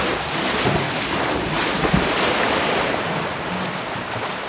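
A racehorse splashing down the entry ramp into an equine swimming pool and swimming, water churning and sloshing steadily around it, with a few dull thumps.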